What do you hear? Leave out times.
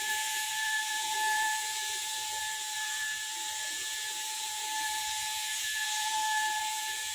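Electric paint spray gun running steadily: a constant motor whine over the hiss of air and paint spray.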